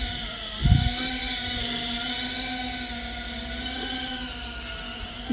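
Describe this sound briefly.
A GEPRC Phantom micro FPV quadcopter's brushless motors and propellers whine steadily, their pitch drifting up and down with throttle.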